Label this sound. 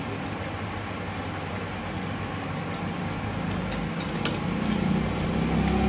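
gearbox parts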